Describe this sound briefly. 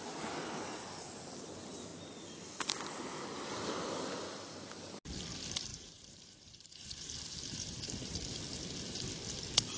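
Sliced sweet potato and plantain sizzling in hot oil in a pan over a wood fire: a steady frying hiss.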